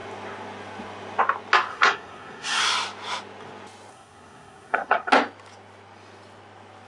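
Tableware being set on a wooden serving tray: a few light knocks and clinks of a ceramic plate, a book and a fork, with a brief sliding scrape between them. There is one cluster of knocks about one and a half seconds in and another about five seconds in.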